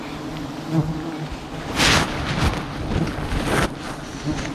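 Giant honey bees buzzing in a steady, low swarm hum around the hunter, with two loud rushes of rustling and handling noise, about two seconds in and again just before four seconds.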